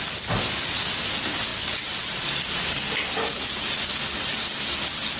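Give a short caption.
Steak sizzling on a hot iron sizzle plate: a steady, loud hiss.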